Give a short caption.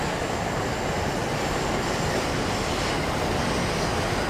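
JR East E235 series electric train running past, its Mitsubishi full-SiC VVVF inverter giving a high whine over the wheel and rail noise.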